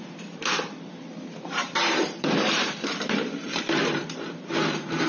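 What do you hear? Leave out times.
Handling clatter.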